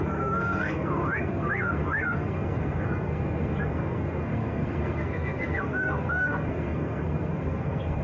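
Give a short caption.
A songbird singing clear whistled phrases of fast rising and falling sweeping notes, in three bursts.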